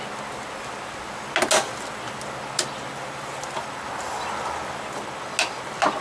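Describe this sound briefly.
Circlip pliers clinking and clicking against a VW wheel-bearing spindle while working the bearing's retaining circlip out.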